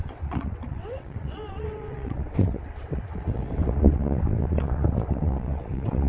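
Hard plastic wheels of a toddler's low-slung plastic tricycle rumbling and knocking over a concrete driveway. A young child's short whining vocalization comes about one and a half seconds in.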